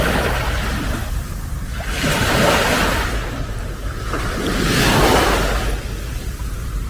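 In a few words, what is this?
sea waves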